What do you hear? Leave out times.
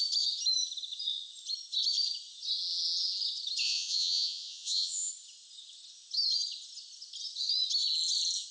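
Many small birds chirping and trilling in a busy, unbroken chorus, thin and high-pitched with nothing low underneath. Several rapid trills stand out.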